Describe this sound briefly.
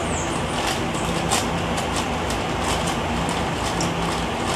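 Eastsheen 5x5 puzzle cube being turned quickly by hand: irregular plastic clicks and clacks as its layers snap round, a few sharper than the rest, over a constant steady hum and hiss.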